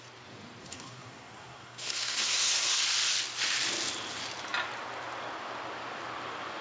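A paper napkin crumpled in the hands, a dense crackling rustle lasting about two seconds, then softer paper handling and a single light tap.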